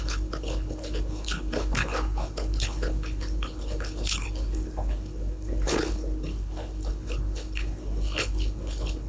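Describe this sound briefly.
Two people eating rice and mutton curry by hand: faint chewing and wet mouth sounds, fingers mixing rice on the plates, and scattered sharper crunches and clicks, over a faint steady hum.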